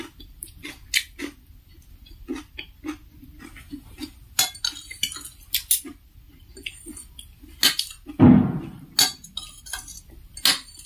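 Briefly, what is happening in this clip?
Close-miked chewing of instant noodles, with a metal fork and spoon clinking and scraping on a ceramic plate.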